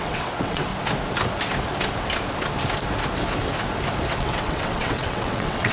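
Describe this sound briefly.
Seasoning shaken and tapped out of a plastic shaker bottle over a rack of lamb on a foil-lined tray: faint, irregular light ticks of the shaker and falling granules.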